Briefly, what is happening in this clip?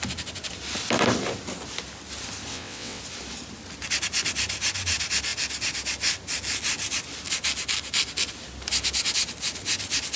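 Brush scrubbing charcoal into paper.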